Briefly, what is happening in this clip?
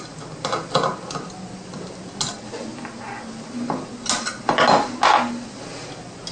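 Small metal parts of an emptied airsoft AK version 3 gearbox shell being handled and lifted out by hand: scattered light metallic clicks and clinks.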